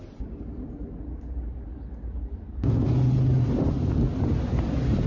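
Car traffic on a street with wind buffeting the microphone. It is muffled at first, then about halfway through it jumps abruptly louder, with a steady low engine hum from a vehicle driving by.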